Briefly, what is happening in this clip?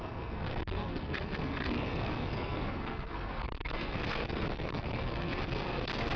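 Wind buffeting the microphone of a camera on a bicycle speeding downhill.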